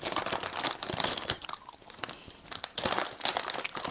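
Candy packaging crinkling and rustling as hands rummage through a bag of gummy candies, in two spells of dense crackling with a short lull around the middle.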